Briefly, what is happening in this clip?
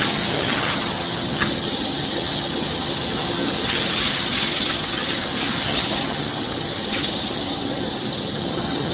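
Phoenix gelcoat spray gun hissing steadily as it atomizes gelcoat. A few short clicks and brief louder surges of hiss come as the gun is worked.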